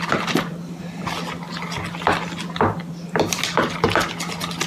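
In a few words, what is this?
slime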